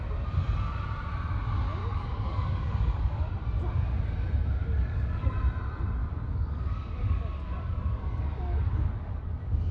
OŠ Frana Erjavca, Nova Gorica, Slovenija - OŠ Frana Erjavca
An outside recording of kids playing inside the gym.
Nova Gorica, Slovenia